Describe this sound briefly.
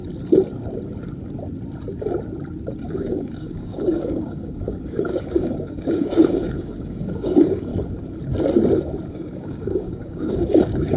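Small waves lapping and splashing against rocks.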